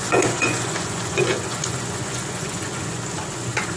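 Thick fish curry gravy sizzling gently in a kadai while a steel spatula stirs it, with a few short clicks of the spatula against the pan, mostly in the first second and once near the end.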